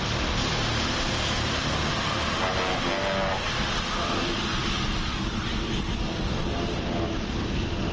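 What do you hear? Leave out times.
Several Sodi rental go-karts' four-stroke engines running at racing speed as a pack passes, their engine notes rising and falling with throttle through the corners.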